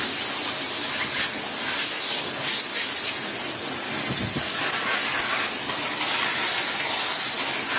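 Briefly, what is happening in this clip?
Canister vacuum cleaner running with a steady high whine and rush of air, its bare hose end sucking caked dust off a robot vacuum's pleated filter and out of its dust bin. The rush changes as the hose mouth is pressed against the filter and bin.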